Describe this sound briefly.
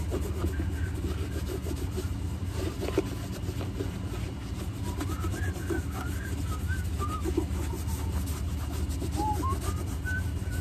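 Hand rubbing and brushing on a leather shoe, a continuous scratchy texture of short strokes with a few light clicks, over a steady low hum.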